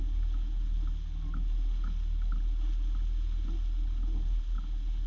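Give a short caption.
A boat under way: a 225-horsepower outboard motor running steadily, heard as a heavy low drone under the hiss of churning wake water.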